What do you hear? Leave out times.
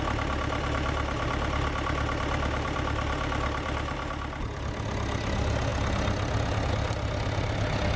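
Vintage farm tractor engine running steadily while pulling a plough.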